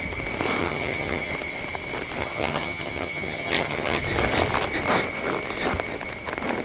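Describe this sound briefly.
Cutting horse's hooves thudding and scuffing in soft arena dirt as it stops, turns and moves with a calf, in irregular steps.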